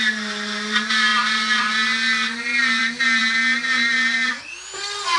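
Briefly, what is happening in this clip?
Dremel rotary tool cutting through soft drywall around a water supply valve: a steady high motor whine that drops in pitch as the bit bites into the wall.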